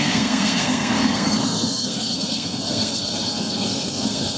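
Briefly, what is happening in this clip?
Mi-2 helicopter's twin turboshaft engines running on the ground with the main rotor turning: a steady, loud turbine whine over the rotor and engine noise.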